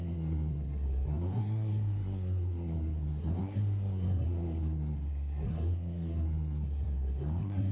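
Mitsubishi Mirage G4's three-cylinder engine revved through an HKS burnt-tip freeflow muffler. It gives about five quick blips, each rising sharply and settling back down before the next.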